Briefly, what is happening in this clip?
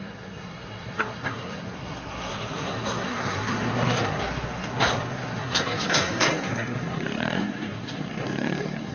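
Ford Cargo diesel truck with an empty flatbed semi-trailer driving past: engine and tyre noise swells as it approaches and goes by, with several sharp knocks and rattles from the empty trailer as it passes.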